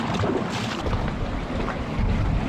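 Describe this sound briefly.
Water sloshing and splashing as a hiker wades through a shallow stream in a narrow slot canyon, mixed with rubbing and knocks from the hand-held camera.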